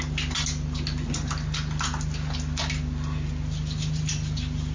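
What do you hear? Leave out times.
Hands rubbing together with hand sanitizer gel: soft wet squelching with scattered sharp smacks.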